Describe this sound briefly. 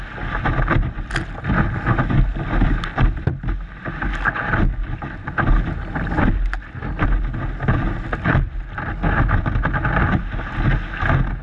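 Water splashing against a kayak paddled out through breaking surf, with paddle strokes and spray hitting the bow.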